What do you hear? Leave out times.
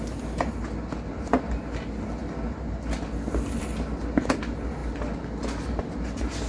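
Continental Mountain King 29-inch wire-bead mountain bike tyre being worked onto its rim by hand: rubber scuffing and creaking against the rim, with a few short clicks and snaps as the bead is pushed in. A low steady rumble runs underneath.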